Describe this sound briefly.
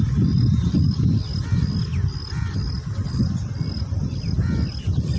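Rural field ambience.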